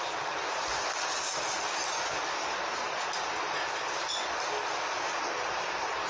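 Steady background hiss of room noise, with a few faint clicks and rustles from flower stems and grass being handled and pushed into a glass vase.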